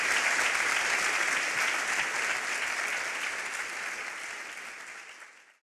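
Audience applauding, a dense steady clapping that fades away near the end and stops.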